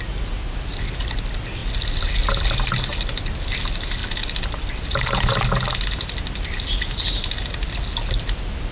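European starlings bathing in a birdbath, splashing water in repeated bursts, with the biggest splash about halfway through and another near the end.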